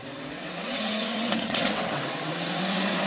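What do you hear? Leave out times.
Rally car engine approaching on a gravel stage, getting louder, its pitch rising through the gears.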